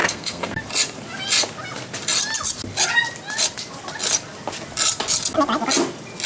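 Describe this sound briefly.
Small steel trowel scraping and clinking against the cement of a large pot as its surface is shaped and trimmed, in irregular sharp clicks and short scrapes.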